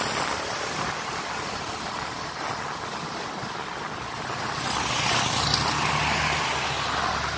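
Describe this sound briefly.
Street traffic heard from a moving bicycle: steady road noise with motor vehicles swelling and fading a few times.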